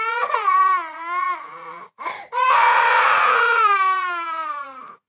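Toddler crying in long wails: a first wavering wail, a quick gasping breath, then a second, rougher wail that falls in pitch as it fades out.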